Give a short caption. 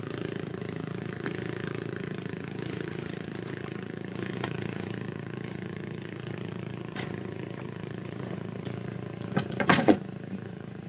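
A small boat engine running steadily and slowly fading.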